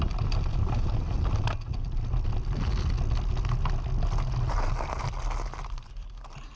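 Low rumble of a mountain bike's knobby front tyre rolling over a dirt trail and then pavement, with wind and road vibration on a camera mounted next to the tyre. The noise changes abruptly about one and a half seconds in and grows quieter near the end.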